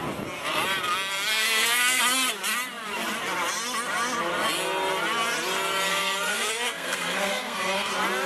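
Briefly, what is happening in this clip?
Several 1/5-scale gas RC trucks such as the Losi 5T race at once, their small two-stroke engines revving up and down in constant overlapping rises and falls as they take the jumps and corners.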